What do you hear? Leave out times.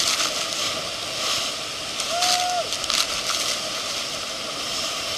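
Heavy rush of the Iguazu Falls heard from right under them, spray and wind dashing against the microphone in sharp gusts.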